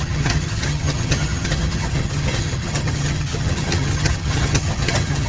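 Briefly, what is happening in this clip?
Covered hopper cars of a freight train rolling past close by: a steady heavy rumble of steel wheels on rail, broken by frequent sharp clicks.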